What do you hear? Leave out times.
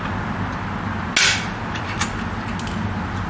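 Hand pop-rivet tool setting a blind rivet in an aluminum window frame: a few light clicks as it is squeezed.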